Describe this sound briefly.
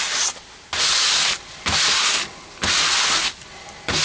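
Scattered light knocks and clicks.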